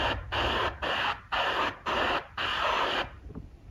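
Airbrush spraying paint in about six short bursts of hiss, each under half a second with brief gaps between, stopping a little after three seconds.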